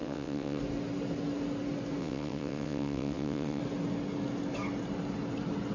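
Steady mechanical hum with a constant low tone from a running kitchen appliance, with a faint tap about four and a half seconds in.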